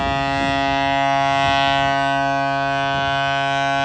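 Fireboat's horn sounding one long steady blast, a low note with many overtones. It is one of the three blasts that signal the end of the water display, the all-clear.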